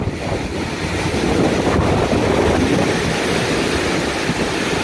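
Ocean surf washing onto a sandy beach, with wind buffeting the microphone; a steady rushing noise with one brief louder peak about two seconds in.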